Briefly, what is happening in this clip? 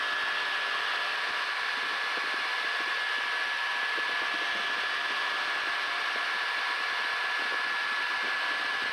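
Small CNC milling machine cutting aluminum with a small end mill: the spindle runs steadily with a high, even whine over a constant whir of cutting.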